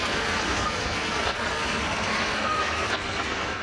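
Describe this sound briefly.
Kaman K-MAX helicopter with intermeshing twin rotors working close overhead, a loud dense rush of rotor and engine noise.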